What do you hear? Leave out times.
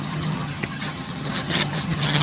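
A small bird chirping rapidly and steadily over a low background hum.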